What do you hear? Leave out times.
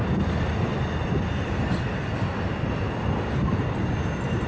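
Loaded open hopper cars of a freight train rolling slowly through a curve: a steady rumble of wheels on rail.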